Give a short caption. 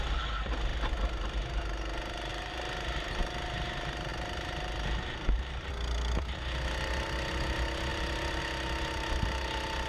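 Honda 270cc single-cylinder four-stroke kart engine running hard on track, its pitch falling and rising repeatedly as the kart slows for corners and accelerates out of them, with a steady low rush of wind over the microphone.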